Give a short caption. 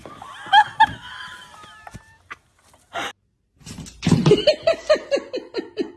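A person laughing in a long run of quick ha's that fall in pitch.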